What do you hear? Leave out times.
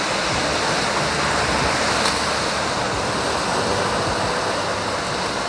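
Sea waves breaking and washing up a beach.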